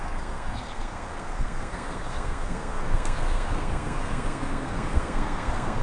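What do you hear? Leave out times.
Outdoor ambience dominated by uneven wind noise on the camera microphone, over a steady low hum.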